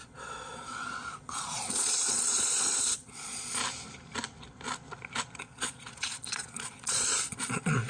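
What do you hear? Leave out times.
Close-miked eating of Chapagetti noodles with thin-sliced pork belly.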